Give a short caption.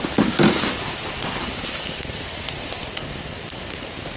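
Burrito frying in a cast-iron skillet over a wood campfire: a faint steady sizzle with scattered sharp crackles and pops from the fire.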